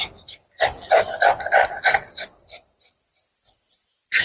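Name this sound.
scissors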